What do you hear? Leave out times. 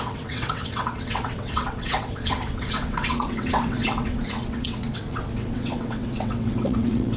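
Two-and-a-half-week-old whippet puppies playing.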